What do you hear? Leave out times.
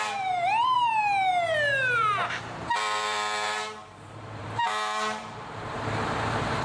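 Antique fire engines sounding their sirens: several wailing sirens rising and falling over one another.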